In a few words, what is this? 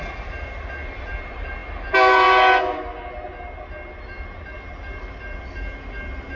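train horn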